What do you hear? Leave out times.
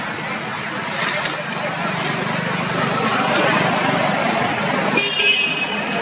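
Steady outdoor background noise.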